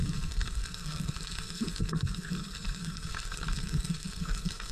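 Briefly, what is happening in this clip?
Underwater reef crackle: a constant fizz of countless tiny clicks, typical of snapping shrimp, over a low rumble of water.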